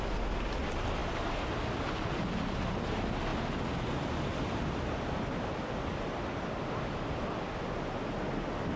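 Shallow, fast-flowing river rushing steadily over rocks and a granite slab: an even, unbroken rush of water.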